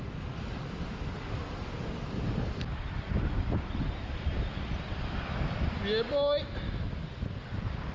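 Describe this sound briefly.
Wind buffeting the microphone over breaking surf, a gusty low rumble throughout.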